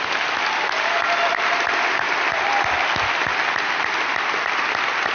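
Audience applauding. One pair of hands claps close to the microphone, about three claps a second, standing out sharply over the steady applause.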